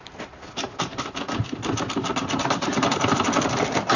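Ratchet wrench clicking as a 12 mm bolt holding the golf cart seat back to its bracket is backed out: a rapid, even run of clicks, about ten a second, that picks up about a second in.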